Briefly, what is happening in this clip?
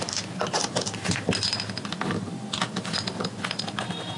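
Irregular small clicks, taps and scrapes of hard plastic as a JBL Flip speaker's housing is handled and unscrewed with a small screwdriver during disassembly.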